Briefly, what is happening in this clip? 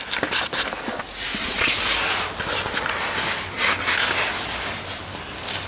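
Rustling and light clicks and knocks of hands handling things under a car's dashboard.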